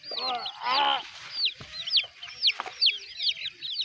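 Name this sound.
chicks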